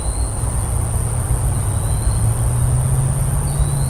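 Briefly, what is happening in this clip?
Outdoor ambience: a steady high-pitched whine.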